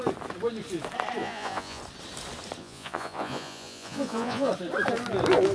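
Sheep bleating, with some people's voices mixed in.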